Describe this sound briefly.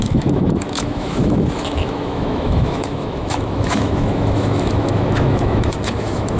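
Bypass secateurs snipping through cauliflower leaves and stalks, with the crackle and rustle of the stiff leaves being handled and pulled away. Sharp clicks are scattered throughout over a steady low hum.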